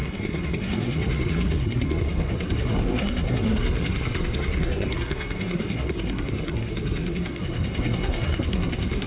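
Fishing reel being cranked against a fish on a bent rod, giving a fast, even mechanical whir and tick, over a steady low wind rumble on the microphone.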